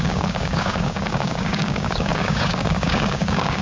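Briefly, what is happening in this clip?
A herd of horses running, a dense continuous patter of hoofbeats.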